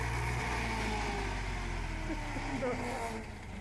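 HMT 3522 tractor's diesel engine running under load with a steady low rumble. It drops a step about half a second in and then eases off gradually as the tractor is throttled down.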